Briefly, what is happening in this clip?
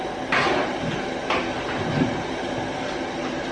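A metal skimmer stirring thick soup in a large aluminium pot, clanking and scraping against the pot's sides in scattered knocks.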